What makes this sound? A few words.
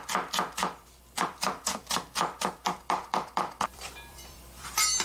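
kitchen knife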